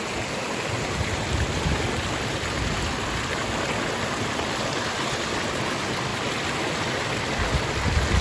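Rocky stream rushing steadily down a narrow rock chute in a small cascade: a continuous, even splashing roar of white water.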